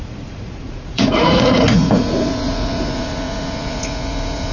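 A sharp click, then a brief mechanical whir from the DVD loader of an LG DVC5930 DVD/VHS recorder, lasting under a second, then a faint steady electrical hum. The DVD tray stays shut: the unit's loading fault.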